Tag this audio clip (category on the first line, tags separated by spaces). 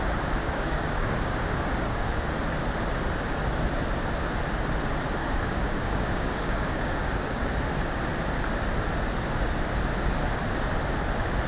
Soundscapes > Nature
modified-soundscape alice-holt-forest raspberry-pi Dendrophone phenological-recording weather-data field-recording sound-installation data-to-sound soundscape nature natural-soundscape artistic-intervention